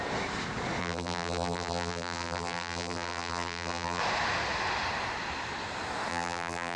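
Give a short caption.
Airbus A321 jet engines on landing, touching down and rolling out along the runway.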